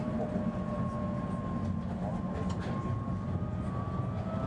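Tatra T4D tram running, heard from inside the car: a steady low rumble from the running gear with a thin two-tone whine that drifts slightly down and back up in pitch, and a couple of short clicks from the wheels about halfway through.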